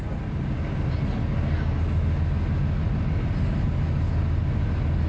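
Harbour ferry's engine running with a steady low drone that strengthens slightly about half a second in.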